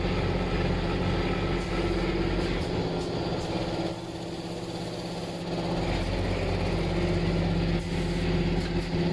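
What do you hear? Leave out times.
BSPM-420 automatic powder packing machine and its screw-conveyor feeder running.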